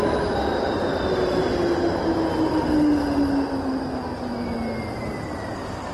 Sound effects > Vehicles
Tram sound
15, iPhone, light, mics, Tram